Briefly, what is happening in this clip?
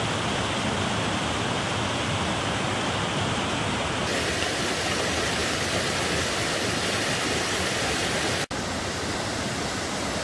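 Muddy floodwater, swollen by heavy rain, rushing down a stone-lined channel and a rocky waterfall in a steady roar.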